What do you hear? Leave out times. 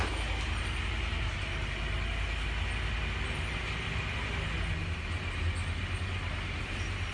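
Scania N230UD Omnidecker double-decker bus heard from inside the saloon while under way: a steady low engine and road rumble, with rattles from the fittings and a few sharp knocks as it goes over bumps.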